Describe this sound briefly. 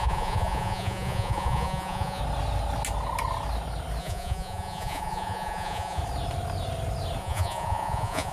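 Steady low vehicle rumble with a wavering mid-pitched hum that slowly fades, and a few sharp clicks of plastic steering-wheel parts being handled as the airbag module and cover are fitted.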